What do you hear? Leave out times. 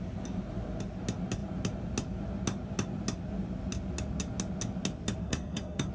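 A hand hammer striking red-hot coiled 6 mm mild steel bar on an anvil.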